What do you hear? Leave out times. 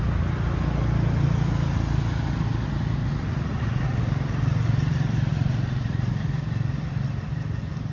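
Motor vehicle engine running on a nearby road.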